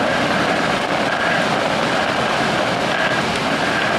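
DHC2000 oxy-acetylene torch flame with a #2 tip, at 4 psi oxygen and 4 psi acetylene, hissing steadily as it heats a cast iron intake manifold to the point where the base metal begins to flow.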